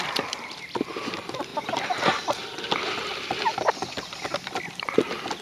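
Chickens pecking grain off a wooden board: rapid, irregular taps of beaks striking the wood, mixed with a few short clucks. A brief loud rustle comes right at the start.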